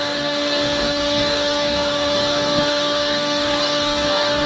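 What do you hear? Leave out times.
Electric motor and propeller of a Hubsan Spyhawk RC plane in flight, heard from a camera mounted on the airframe: a steady whine that holds one pitch throughout, over a rush of wind noise.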